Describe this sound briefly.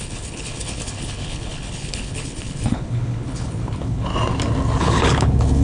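A round ink blending brush scrubbing in small circles over a plastic stencil and cardstock: a soft, steady scratchy brushing that stops and starts.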